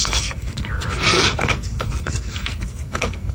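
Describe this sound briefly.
Paper pages of a personal-size ring planner being turned one after another: a faint string of short paper rustles and flicks.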